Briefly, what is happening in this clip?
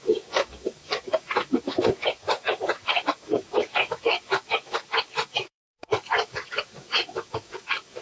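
Close-miked chewing of a mouthful of anchovy egg fried rice.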